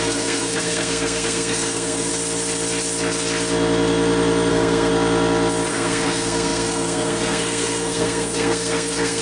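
Water spraying hard from a hand-held nozzle onto a screen-printing screen, washing the unexposed emulsion out of the mesh to open up the stencil. It is a steady hiss over a constant machine hum, and the hiss dulls for a couple of seconds about three and a half seconds in.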